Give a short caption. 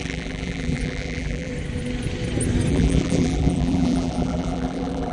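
Road traffic noise.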